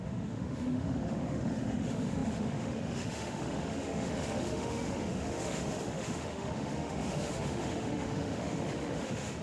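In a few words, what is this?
freight train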